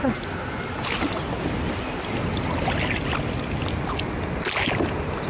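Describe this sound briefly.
Rowboat being rowed with wooden oars: a few knocks and short creaks from the oars working in their oarlocks and the blades dipping in the water, over a steady low rumble.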